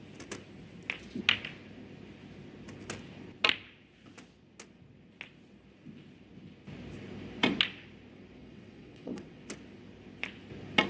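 Snooker balls clicking: the cue tip striking the cue ball and the balls knocking together, a dozen or so sharp separate clicks, some in quick pairs, as balls are potted in a break.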